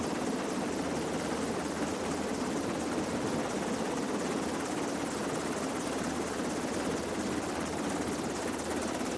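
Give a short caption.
Sikorsky UH-60 Black Hawk hovering low overhead with an external sling load: the steady, even noise of its rotors and twin T700 turboshaft engines.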